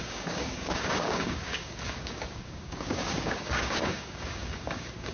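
Fabric rustling as a camouflage combat shirt is pulled on over a T-shirt and tugged down into place, with louder scuffs about a second in and again near four seconds in.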